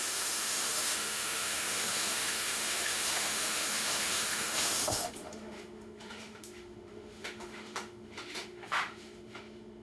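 Kitchen faucet running steadily into the sink as hands are washed, then shut off with a knock about four and a half seconds in. Afterwards come a few small clicks and knocks, the loudest near the end.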